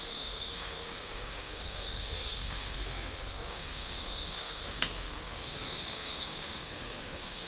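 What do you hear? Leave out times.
Steady high-pitched chorus of rainforest insects.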